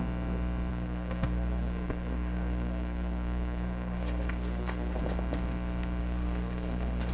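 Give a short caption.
Steady low electrical hum with faint ticks and plastic rustles as a trading card is handled and slid into a binder's plastic sleeve pocket.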